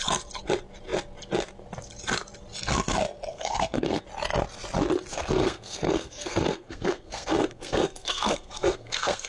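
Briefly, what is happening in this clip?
Crushed ice being bitten and chewed close to a clip-on microphone.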